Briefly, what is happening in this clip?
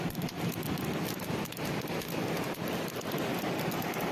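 Steady rushing background noise.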